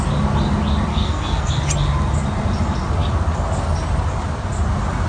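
Small bird chirping: a quick run of short high notes, with a few scattered chirps around it, over a steady low rumble.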